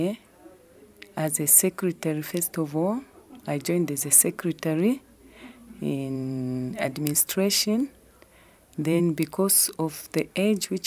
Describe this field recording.
These recordings picture a visit to the audio archives of the Zambia National Broadcasting Corporation ZNBC. Mrs. Namunkolo Lungu from the audio and visual sales office introduces the ZNBC project of documenting the annual traditional ceremonies in all the provinces of the country, which has been running over 15 years. She talks about her work between the archive, the broadcasters, outreach and sales, describes some of the ceremonies, and adds from her personal cultural practices and experiences. The entire playlist of recordings from ZNBC audio archives can be found at: